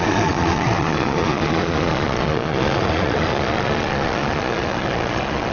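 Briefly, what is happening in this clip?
Road traffic noise.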